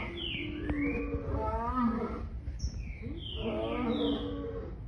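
A recorded lion's calls played from a computer: low grunting calls repeating about every two seconds. Short high chirps slide downward over them.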